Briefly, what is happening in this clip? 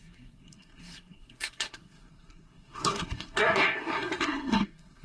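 A metal utensil clinks and scrapes against an aluminium cooking pot and a metal plate as cooked squash pieces are lifted out, in scattered short knocks.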